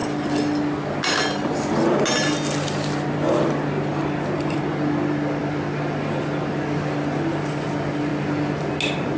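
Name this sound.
kitchenware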